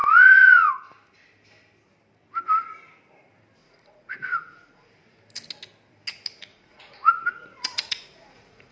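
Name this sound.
whistling, lovebird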